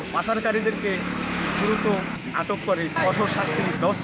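Speech in short phrases over the steady low hum of a running vehicle engine.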